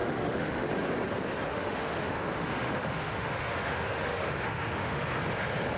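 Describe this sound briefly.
Boeing 757 jet engines at takeoff power.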